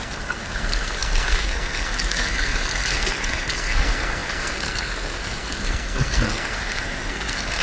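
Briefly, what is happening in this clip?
Shallow seawater lapping and trickling over shell-covered rocks at the water's edge, with a steady low rumble underneath and a few faint clicks.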